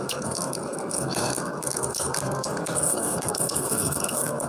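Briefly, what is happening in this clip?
Raw long-grain rice being chewed up close: a dense, rapid run of crisp crunches and cracks.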